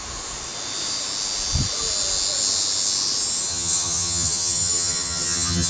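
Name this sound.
insect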